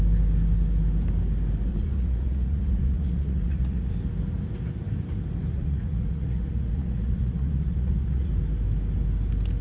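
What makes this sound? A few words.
engine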